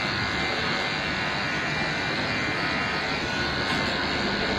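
Corded electric dog-grooming clipper running with a steady buzz as it clips a shih tzu's coat around the base of the tail.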